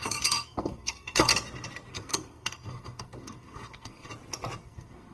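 Light metal clicks and ticks of a steel locknut being threaded by hand onto a conduit coupling between two steel junction boxes, a few sharper clicks in the first half, fainter after.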